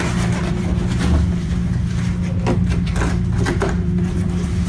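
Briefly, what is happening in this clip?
Corrugated cardboard being handled: a display shelf's tabs pushed and folded into slots.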